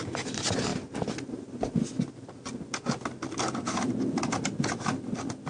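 Scattered light clicks and taps from fingers handling a plastic Lionel O scale M7 model train car, pushing the small tab that slides its doors open.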